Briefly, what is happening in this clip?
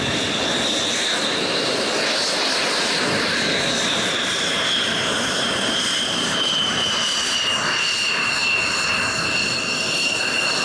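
F-16 jet engines running on the ground: a loud, steady rushing roar under a high whine.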